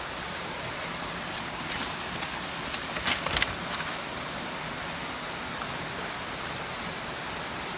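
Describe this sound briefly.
Steady rushing of running water.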